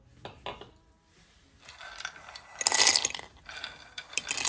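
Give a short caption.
Roasted peanuts poured into an empty stainless steel mixer-grinder jar, clattering against the metal bottom and blades in a series of rattling bursts, about seven, loudest near the first.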